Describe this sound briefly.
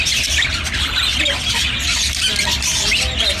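A flock of budgerigars chattering and squawking: many short, overlapping high calls, over a steady low rumble.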